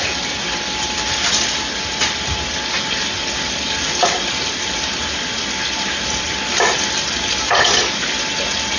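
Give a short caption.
Ham and sausages frying in a pan, a steady sizzle, with a handful of short sharp knocks of kitchen work.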